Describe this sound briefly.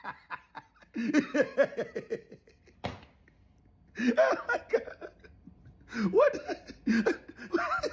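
A man laughing hard in long fits of rapid, pulsing ha-ha bursts.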